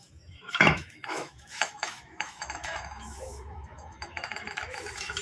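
Metal gearbox parts and tools clinking and knocking against each other. One sharp knock about half a second in is the loudest, followed by a run of lighter clicks and light rattling.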